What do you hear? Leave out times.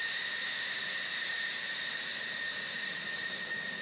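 Navy fighter jets, F-14 Tomcats among them, taxiing past at low power: a loud, steady high-pitched turbine whine over a deeper rumble.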